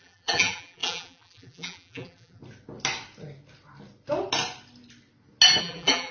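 Kitchen clatter: about a dozen irregular clinks and knocks of dishes, cutlery and a knife against a wooden cutting board.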